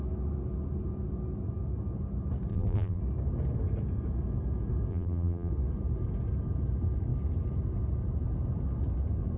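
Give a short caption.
Cabin noise of a Bombardier CRJ-900 landing: steady rumble of airflow and its General Electric CF34 turbofans, with a thin steady whine.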